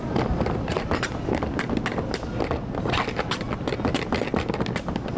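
A hand-held utensil beating a thick whipped mixture in an aluminium stockpot, knocking and scraping against the pot's sides in quick, irregular strokes, several a second.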